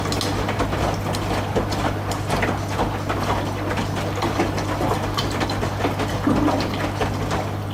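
AEG Lavamat Protex front-loading washing machine in its wash phase, the drum tumbling wet laundry: irregular soft clicks and patter of clothes and water over a steady low hum. The tumbling eases off about seven and a half seconds in, leaving the hum.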